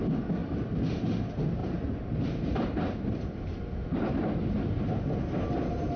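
Tokyu Oimachi Line electric commuter train running on the rails, heard from the front car: a steady rumble with sharp wheel clacks over the rail joints and pointwork. About four seconds in it grows louder as an oncoming train passes close by on the next track.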